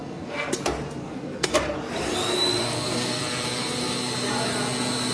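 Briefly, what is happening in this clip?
AOKE DCZ70 CNC flatbed cutter running as its head cuts a sheet of board.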